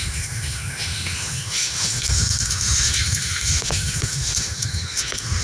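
Mud-laden cast net being shaken out and picked through by hand: faint rustling with a few sharp clicks and crackles, most of them in the second half, over a low steady rumble.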